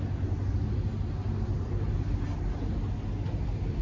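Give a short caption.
Rescue boat's engines running steadily underway, heard from inside the wheelhouse: a constant low drone with an even hiss above it.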